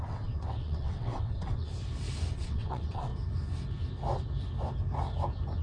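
Mechanical pencil sketching on the cream paper of a sketchbook: faint, short, irregular scratching strokes.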